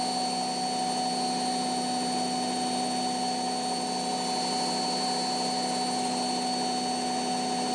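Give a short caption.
Pro Action A105QW front-loading washing machine on a test spin after repair, its drum spinning at a steady speed. The motor gives a steady whine over a mechanical hum, with no rise or fall in pitch.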